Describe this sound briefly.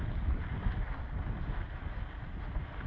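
Heavy wind buffeting on a helmet- or bike-mounted GoPro microphone while a mountain bike rides fast over dry dirt singletrack, with tyre rumble and rattle from the bike over the rough trail.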